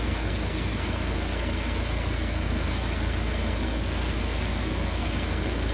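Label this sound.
chainsaw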